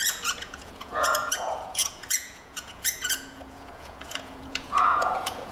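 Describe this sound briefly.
Ratchet clicking in quick runs while a long-unremoved spark plug is unscrewed from its well with a socket and extension, with a few short squeaks in between.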